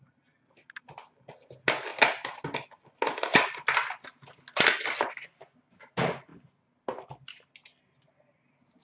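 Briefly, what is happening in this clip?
Card-box packaging being handled and opened.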